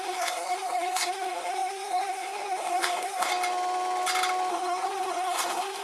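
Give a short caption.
Plasma cutter cutting steel sheet: a steady hissing whine with a high tone.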